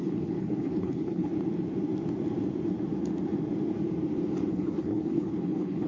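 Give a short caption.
Boeing 737-800's CFM56-7B turbofan engines and airflow heard inside the cabin during the climb after takeoff, a loud steady drone.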